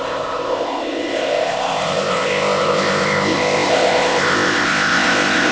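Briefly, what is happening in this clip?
Street-stock pickup's small-block V8 held wide open at high revs under load while dragging a pulling sled.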